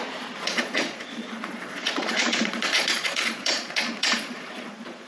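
Light, irregular metallic clicks of hardware and hand tools as a rack bracket is tightened down onto a snowmobile's tunnel. The clicks come in quick runs, thickest about two to four seconds in.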